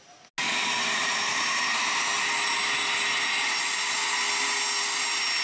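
Small twin-engine business jet's turbofan engines whining as it taxis: a loud, steady high whine that cuts in suddenly under half a second in, with one high tone slowly dropping in pitch near the end.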